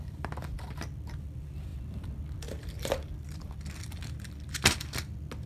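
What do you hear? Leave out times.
Paper rustling and small plastic fidget toys being set down on it: scattered sharp clicks and taps with short crinkles.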